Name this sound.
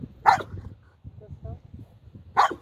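dog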